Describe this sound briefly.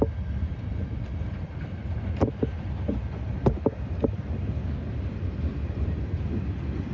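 Freight cars of a mixed freight train rolling past at close range, a steady deep rumble of wheels on rail.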